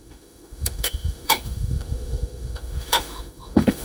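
A few short, sharp clicks and taps spread over a few seconds, the loudest near the end: a pointed stick working the small DIP switches and handling the plastic housing of a wind-turbine charge controller.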